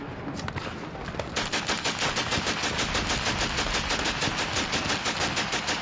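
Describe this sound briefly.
Scattered rifle shots.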